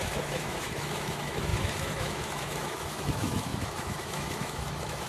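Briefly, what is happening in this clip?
Truck-mounted pump rig running steadily: a constant engine hum with a faint, high, steady whine over it.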